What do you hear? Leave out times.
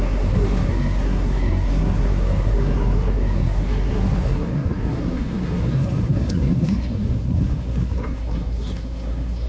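Car driving, heard from inside the cabin: a steady low engine and road rumble that swells and eases several times.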